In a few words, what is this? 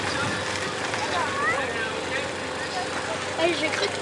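voices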